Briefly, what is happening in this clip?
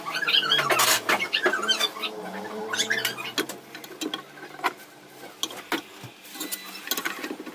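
Hands working inside a disassembled electric planer's plastic housing: irregular clicks, taps and scraping of small metal parts and tools against the housing and workbench, with a few sharper clicks scattered through.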